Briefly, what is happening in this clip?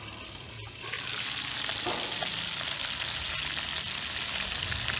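Whole fish sizzling loudly in a hot aluminium pot over a fire.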